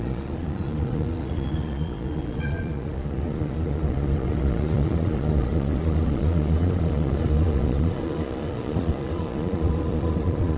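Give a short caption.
Freight train hauled by a JR Freight EH200 electric locomotive running past.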